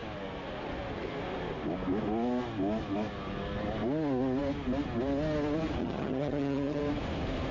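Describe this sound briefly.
2024 KTM 250 SX two-stroke motocross engine, heard from on the bike, revving up and dropping back over and over as the rider opens and shuts the throttle and changes gear.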